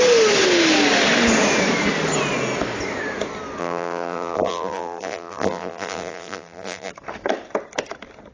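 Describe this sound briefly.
Hoover Power Scrub Deluxe carpet cleaner's suction motor running with a steady whine, drawing the last water up out of the nozzle so it doesn't drip.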